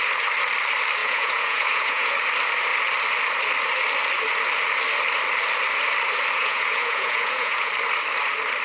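A large crowd applauding steadily, a dense continuous clapping that starts to fade near the end.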